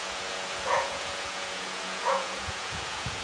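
A dog barking twice, about a second and a half apart, over a steady hum and hiss, with a few low knocks near the end.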